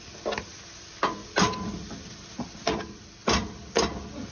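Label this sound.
knocking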